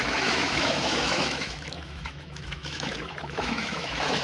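Water sloshing and swishing as a hand stirs a barrel of foamy liquid fertiliser solution.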